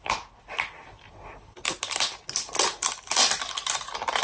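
Fingers handling a plastic Poopsie Slime Surprise container: a couple of separate light clicks in the first second, then a quicker run of small taps, clicks and rustles from about two seconds in.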